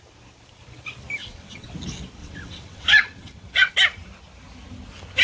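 Pomeranians yapping in play: four short, high-pitched barks, two of them close together, the first the loudest, with a few fainter squeaks before them.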